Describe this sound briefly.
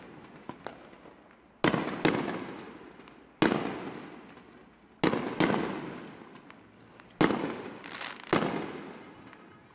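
Aerial fireworks bursting one after another.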